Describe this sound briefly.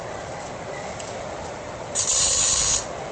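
Wire-feed welder tack-welding stainless steel pipe.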